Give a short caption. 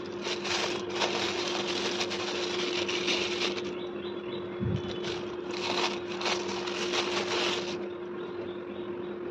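Plastic wrapping crinkling and rustling in several stretches as small figurines are unwrapped by hand, with sharp clicks as they are handled and set down. A steady low hum runs underneath.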